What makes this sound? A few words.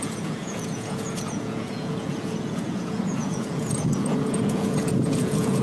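dog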